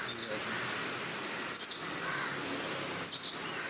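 A bird chirping three times, short high calls about a second and a half apart, over faint outdoor background hiss.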